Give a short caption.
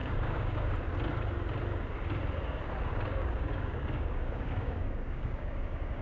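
Yamaha Fazer 250 motorcycle engine running steadily at low speed while filtering between stopped cars, with a strong low rumble and surrounding traffic noise.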